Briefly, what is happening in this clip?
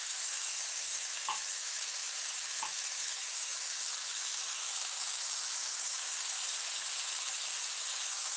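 Shredded cabbage, carrots and canned sardines in tomato sauce sizzling steadily in a hot wok as they sauté, with a few light clicks of the spatula.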